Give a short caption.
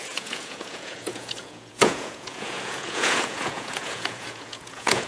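Palm fronds rustling and crackling as they are laid onto the thatch.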